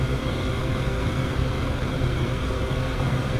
workum, het zool: in front of marina building - the city, the country & me: outside ventilation of marina building
the city, the country & me: august 1, 2012